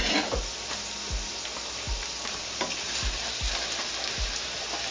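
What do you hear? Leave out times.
Hot vegetable oil sizzling steadily in a skillet around freshly added flour.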